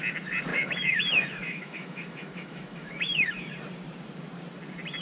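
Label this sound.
birds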